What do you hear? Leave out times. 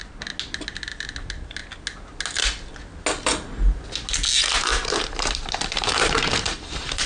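Trading-card pack handling: crinkling and rustling of a foil pack wrapper and cards being shuffled.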